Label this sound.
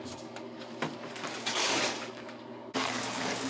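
shower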